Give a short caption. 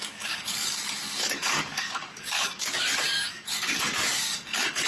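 Rubik's cubes clicking and clacking irregularly and rapidly as they are turned: one twisted fast by hand, and others turned and tilted by two LEGO Mindstorms Mindcuber robots, whose motors whir now and then.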